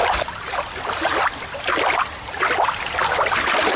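Water splashing and lapping in short, uneven surges.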